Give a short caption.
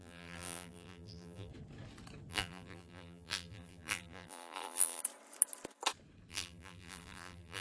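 Someone biting and chewing crisp toast topped with green beans, bell pepper and a fried egg.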